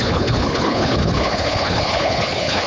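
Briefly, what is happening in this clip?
Diesel irrigation pump engine running steadily, with water gushing out of a 4-inch pipe outlet onto the ground.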